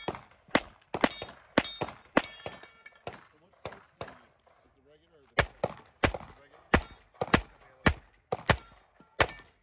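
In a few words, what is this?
gunshot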